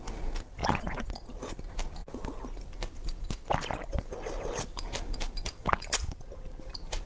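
A person drinking from a glass in gulps: a series of short, wet swallowing and mouth sounds.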